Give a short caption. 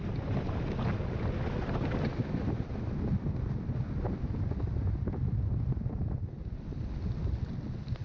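Wind buffeting a GoPro action camera's microphone on a mountain bike ridden fast downhill, a steady low rumble, mixed with the tyres rolling over a grass and chalk track and frequent small rattles and knocks from the bike over bumps.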